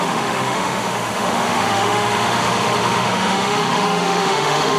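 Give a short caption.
Engines of fire trucks and other emergency vehicles running as they drive slowly past one after another, the engine pitch rising and falling as they pull through.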